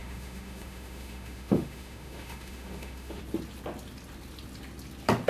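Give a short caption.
Steady rain falling.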